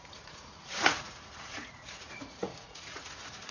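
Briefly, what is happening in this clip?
Plastic cling film rustling and a stainless-steel grooved mould being handled on a wooden board as pressed minced meat is turned out of it.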